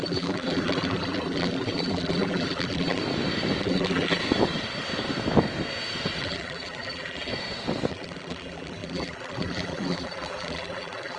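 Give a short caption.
Boeing 767 freighter's jet engines running on the ground: a steady high whine over a rumble.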